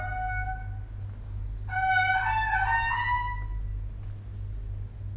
cologne, tunisstrasse, musikhaus tonger
am frühen abend im musikhaus, einzelne instrumentenklänge, trompetenetitüden
soundmap nrw:
social ambiences, topographic fieldrecordings, listen to the people